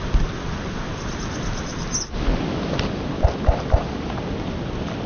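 Steady outdoor wind noise with a short run of high bird chirps about half a second in. Near the end come three sharp clicks in quick succession, the loudest sounds here.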